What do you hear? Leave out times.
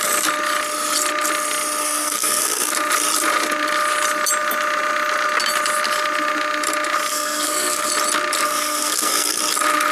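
Bench drill press running and drilling through aluminium extrusion.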